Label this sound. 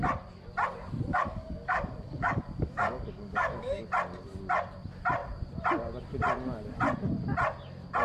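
dog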